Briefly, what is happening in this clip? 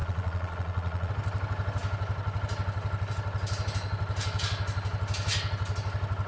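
Side-by-side utility vehicle's engine idling steadily.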